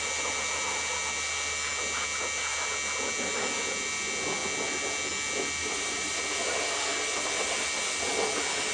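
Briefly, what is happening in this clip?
A small electric power tool running steadily, with irregular scratchy noise over its hum.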